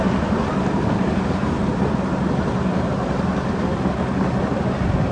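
Engine running steadily at idle: a constant low rumble with a steady hum.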